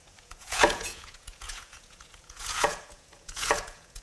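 Chef's knife slicing through bok choy stalks onto a wooden butcher-block cutting board: a few separate cuts, a second or two apart.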